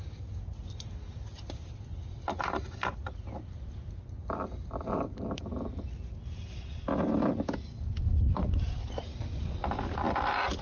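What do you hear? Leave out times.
Metal hardware and hand tools clinking and clattering as they are handled, in several bursts of sharp clicks and knocks with pauses between.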